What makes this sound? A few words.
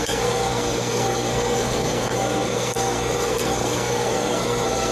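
fork and bowl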